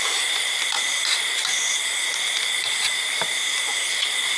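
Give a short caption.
Steady high-pitched insect chorus with several sharp clicks or taps scattered through it.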